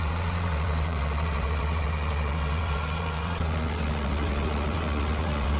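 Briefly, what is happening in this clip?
Heavy earthmoving machine's diesel engine running steadily with a deep drone.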